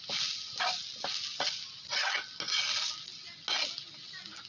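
Metal spoon stirring grated coconut as it roasts in a pan: several irregular scraping strokes of the spoon against the pan and through the dry coconut.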